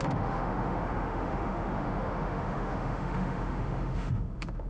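Power window motor in a 1993 Cadillac Sedan DeVille door running steadily for about four seconds, then stopping with a knock. Underneath, the car's 4.9-litre V8 idles with a low hum.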